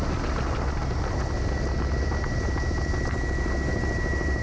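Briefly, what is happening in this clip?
Helicopter in flight heard from inside the cabin with its doors off: a loud, steady drone of engine and rotor mixed with rushing air. A thin high whine comes and goes above it.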